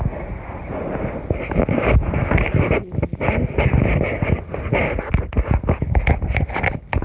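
Loud rustling and crackling with many sharp knocks, thickest near the end, typical of a phone's microphone being jostled and rubbed while it is handled roughly.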